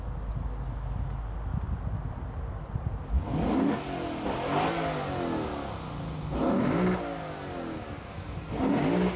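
2015 Lexus RC F's naturally aspirated 5.0-litre V8 idling, then revved three times, about three and a half, six and a half and eight and a half seconds in, each rev rising and falling in pitch.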